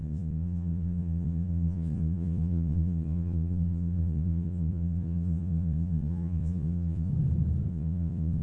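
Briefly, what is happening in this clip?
Pesa Foxtrot tram running along the track, heard from inside the passenger cabin: a steady low rumble of wheels on rails and the running gear that holds even throughout.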